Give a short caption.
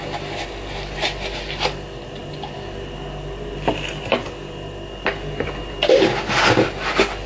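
Handling sounds of a supplement tub and plastic scoop as amino powder is scooped and tipped into a plastic bottle of water: scattered clicks and short scrapes.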